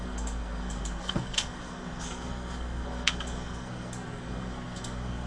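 Scattered, irregular clicks of a computer mouse and keyboard, the sharpest about one and a half and three seconds in, over a low steady electrical hum.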